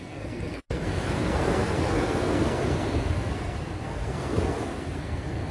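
Small Mediterranean waves breaking and washing up a sandy shore in a steady hiss of surf, with wind buffeting the microphone. There is a short thump just after the start and a brief dropout to silence about half a second in.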